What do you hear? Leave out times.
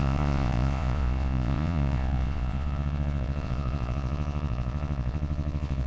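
Engine of an off-road utility vehicle running under way, its pitch shifting up and down.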